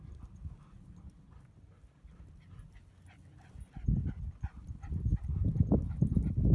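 A dog panting in quick, uneven breaths, quiet at first and louder from about halfway through, as a dog that is worn out from running does.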